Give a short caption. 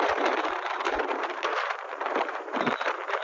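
Steady rattling and road noise from riding in a moving vehicle, with many small knocks and clatters.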